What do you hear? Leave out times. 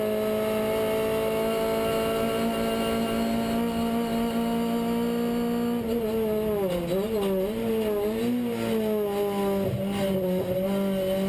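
Renault Clio Cup race car's four-cylinder engine heard from inside the cockpit at full racing pace.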